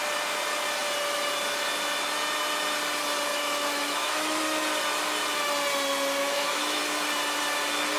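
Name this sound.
router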